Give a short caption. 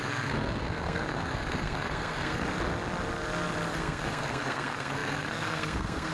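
Model airplane's motor and propeller running steadily in flight, heard through an onboard keychain camera's microphone with heavy wind rush. The low drone wavers a little in pitch as it flies.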